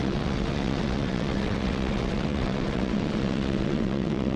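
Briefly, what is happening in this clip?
Motorcycle engine running at steady highway cruising speed, its pitch holding nearly level, under heavy wind rush over the microphone.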